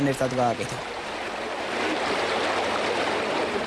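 Flowing river water, a steady rushing that takes over once a voice stops about a second in.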